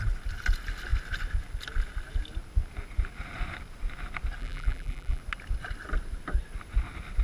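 Wind buffeting the microphone in uneven low thumps over water splashing and lapping at the side of a small boat, with a few sharp clicks.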